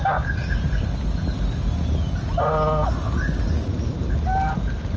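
Domestic geese honking in several short calls, the longest and loudest about two and a half seconds in.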